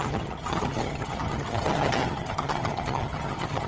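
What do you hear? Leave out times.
Foosball table being played: rods sliding and spinning.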